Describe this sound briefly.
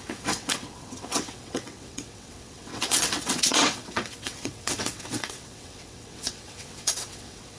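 Hands working with servo tape and dimes: scattered light clicks and taps, with a louder cluster of them late on.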